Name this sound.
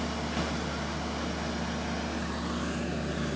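fire truck engine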